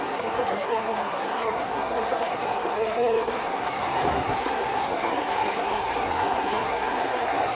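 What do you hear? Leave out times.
Explosion-proof exhaust fan running steadily, a hum with several held tones over a rush of moving air, drawing air out of the sealed spray booth.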